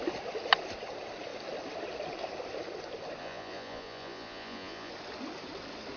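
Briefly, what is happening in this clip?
Shallow rocky creek running and burbling over stones.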